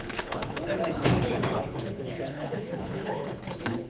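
Overlapping, indistinct chatter of many men in a room, with small metallic clicks and taps from a pigeon racing clock's mechanism being handled, most of them in the first second or so.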